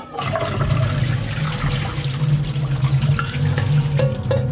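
Water poured from a steel pan through a metal colander into a stainless steel sink, splashing and draining steadily as soaked jackfruit pieces are strained. It opens with a sharp metal clank and tails off near the end.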